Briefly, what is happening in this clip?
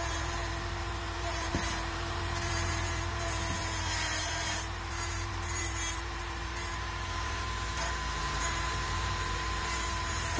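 Dremel rotary tool running with a steady whine while grinding off a metal tab on an oil pump pickup tube. Short bursts of grinding noise come and go as the bit is touched to the metal.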